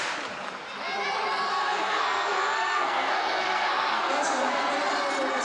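A starting pistol fires once, with a short echo, to start an 800 m race. About a second later the crowd of spectators starts cheering and shouting, and the cheering stays loud and steady.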